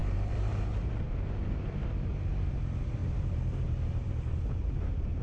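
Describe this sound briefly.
Honda motorcycle engine heard from the rider's seat over heavy wind rumble on the microphone.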